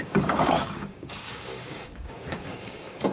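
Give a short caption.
Scattered clicks and knocks with some rustling as a drip coffee maker and its parts are handled.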